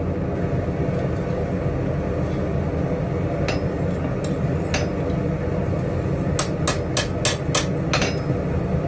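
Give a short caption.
Blacksmith's hand hammer striking steel on an anvil, forging a ladle and spatula: sharp metallic blows in several runs of quick strikes.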